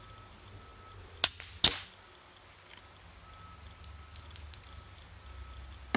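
Daystate Red Wolf HP PCP air rifle firing a shot: two sharp cracks less than half a second apart. A few seconds later come light metallic clicks as the action is worked to load the next pellet. A faint intermittent beeping runs in the background.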